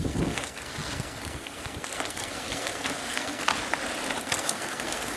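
Mountain bike tyres crunching and crackling over a sandy, leaf-strewn forest trail as riders pass close by, with many small sharp clicks. Wind buffets the microphone at the very start and dies away within the first moment.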